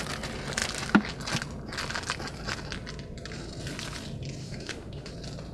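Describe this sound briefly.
Irregular crackling and crinkling of a biscuit packet being handled, with crunching, over a low steady hum.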